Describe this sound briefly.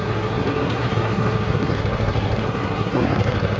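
Honda Rebel 1100's parallel-twin engine running, its note shifting in steps.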